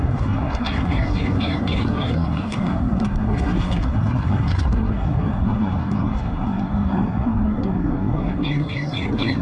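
Water sloshing and splashing against a kayak hull around a black drum held by its tail at the surface, with scattered small splashes and clicks. Under it runs a steady low hum that rises slightly near the end, and two short runs of high chirps come about half a second in and near the end.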